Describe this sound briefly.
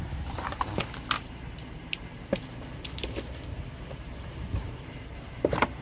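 Light clicks, taps and scrapes of a cardboard smartphone box being handled and its lid taken off, over a steady low hum.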